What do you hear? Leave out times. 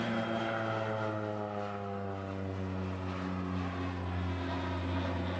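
Crop-dusting airplane's propeller engine, growing from faint to loud as the plane makes a low pass.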